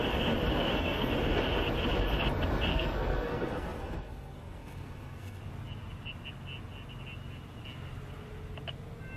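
Freight train rolling on the rails, with a rumble and a steady high wheel squeal, fading away about three and a half seconds in. Near the end a locomotive horn chord begins to sound.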